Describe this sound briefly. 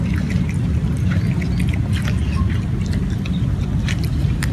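A puppy eating boiled rice from a steel bowl: scattered small clicks of chewing and mouthing at the food, over a steady low rumble.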